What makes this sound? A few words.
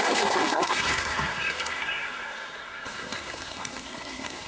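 water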